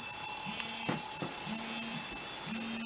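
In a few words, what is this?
phone alarm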